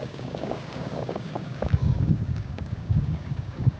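Wind buffeting the camera microphone, in low gusts that grow stronger about halfway through, with a few faint clicks.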